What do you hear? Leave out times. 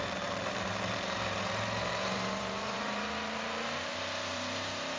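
Supercharged engine of a pulling truck running at full throttle as it drags a weight-transfer sled.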